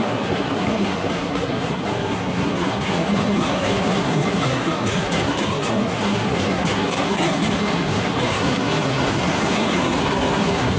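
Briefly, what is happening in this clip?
Autorack freight cars rolling past on the rails. Steady wheel-and-rail noise, with repeated clicks as the wheels run over the rail joints.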